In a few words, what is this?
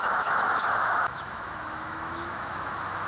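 bird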